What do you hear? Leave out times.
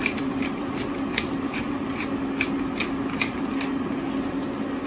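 Pan of seafood cooking on an induction cooktop.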